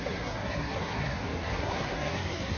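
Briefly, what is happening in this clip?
Container wagons of a long intermodal freight train rolling past at speed.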